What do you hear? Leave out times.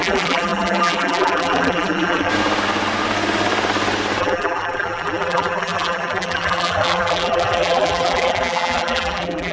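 Super Puma twin-turbine helicopter flying low overhead: a loud, steady mix of rotor and turbine noise.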